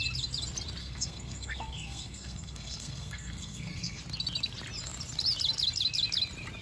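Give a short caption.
A mixed flock of aviary finches and waxbills chirping and twittering.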